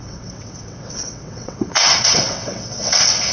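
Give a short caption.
A young Siberian Forest cat's paws scrabbling and skidding on a hardwood floor as she dashes past.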